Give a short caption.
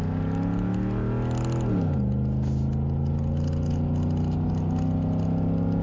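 1999 Chevrolet Blazer's 5.7-litre V8 through a 3-inch Carven TR-series performance muffler, heard inside the cabin under full throttle in a 0–60 run.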